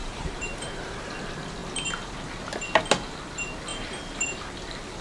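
Glass clinking as a measuring jug and small Weck glass bottles are handled while filling with tomato sauce: one clink near the start and a sharper pair about two and a half seconds in. Faint short high pips recur irregularly in the background.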